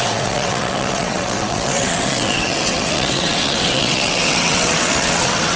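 A steady low droning rumble with a faint high wavering whine over the middle.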